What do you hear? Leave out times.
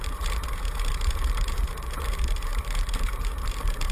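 Steady rolling rumble and rattle of a dog scooter running fast over a rough dirt trail, carried through the camera on its handlebar.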